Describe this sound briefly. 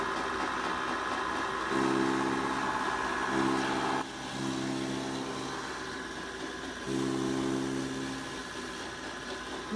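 A 9ZT-0.4 straw and grass chopper, driven by a 3 kW single-phase electric motor, runs steadily with a rushing, whirring noise.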